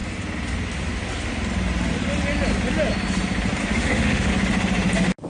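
A vehicle engine running steadily at one even pitch, growing louder, with people's voices around it. The sound breaks off abruptly near the end.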